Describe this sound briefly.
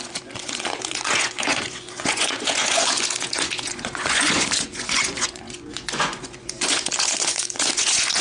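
Foil wrapper of a Topps Star Wars Masterwork trading-card pack being handled and torn open by hand.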